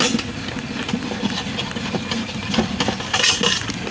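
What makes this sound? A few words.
chicken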